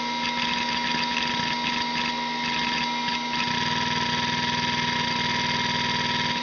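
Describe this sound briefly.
Hitachi DK522C-10 hard drive spinning with a steady whine while its heads seek in rapid, irregular clicks and chatter as it reads data during a Windows 95 boot.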